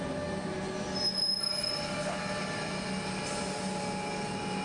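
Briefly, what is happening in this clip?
Comeng electric multiple unit train running past along the platform: steady rolling and traction-motor whine.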